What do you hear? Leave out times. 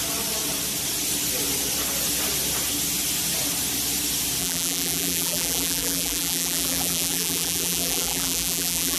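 Nurungji production line machinery running: a steady hiss over a low, steady hum.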